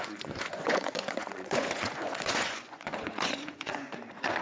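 Clear plastic shrink wrap crinkling and tearing as it is pulled off a cardboard trading-card box, with irregular crackles, clicks and scrapes of the box being handled.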